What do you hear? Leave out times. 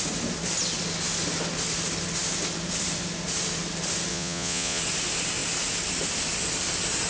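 Case-packing machinery on a bottle packaging line running: a loud, steady hiss over a low hum.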